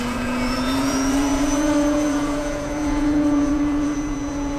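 Radio-controlled model airplane flying, its motor and propeller giving a steady droning hum that rises slightly in pitch a second or two in, then holds.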